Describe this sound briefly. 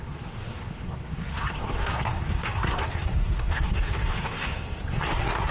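Water splashing and dripping as a cast net is gathered and thrown in shallow sea water.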